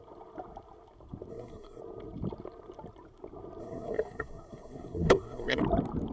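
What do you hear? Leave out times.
Muffled gurgling and sloshing of water heard by a camera held at and below the sea surface while snorkeling.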